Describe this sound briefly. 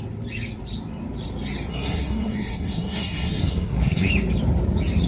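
Caged parrots squawking.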